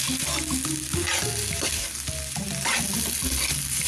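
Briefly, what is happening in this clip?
Spatula scraping and pressing a mashed-potato aloo bharta mixture around an oiled non-stick frying pan.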